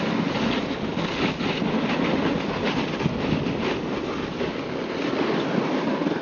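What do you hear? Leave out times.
Sled sliding over packed snow: a steady rushing, scraping noise.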